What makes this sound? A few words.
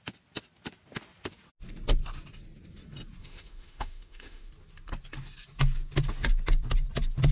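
digging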